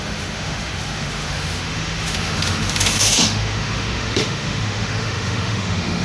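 Clear plastic sheeting being handled and cut on a table: a brief crinkling rustle about three seconds in and a single sharp click about a second later, over a steady low background hum.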